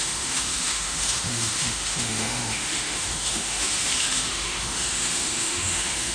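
Salon handheld shower sprayer running steadily, water spraying onto a head of hair and splashing into the shampoo basin as hands rinse it through.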